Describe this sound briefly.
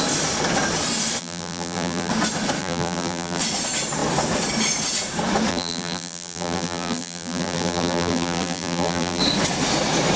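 A long RegioJet passenger train hauled by an electric locomotive passing close by.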